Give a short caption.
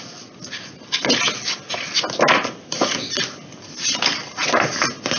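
Pages of a picture book being turned and handled close to the microphone: an irregular run of paper rustles, flicks and light taps, a few of them louder.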